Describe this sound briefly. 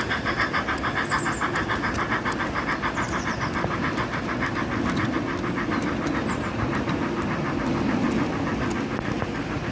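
Model steam locomotive and its long train of tank wagons running past on garden-railway track.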